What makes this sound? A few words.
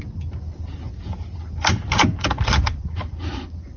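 air rifle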